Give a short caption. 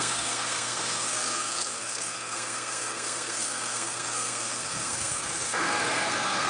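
Electric pressure washer running: a steady motor-and-pump hum under the hiss of the high-pressure water jet spraying the steel offset smoker, rinsing off the degreaser.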